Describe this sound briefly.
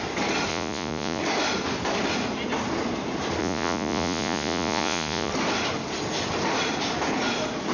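Passenger coaches of an express train rolling past on the track, the wheels clicking over the rail joints in a steady repeating clickety-clack under a continuous rumble.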